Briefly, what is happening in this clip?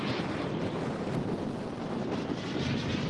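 Skymaster A-10 radio-controlled model jet in flight, its engines running steadily. The noise swells and wavers as the model moves across the sky.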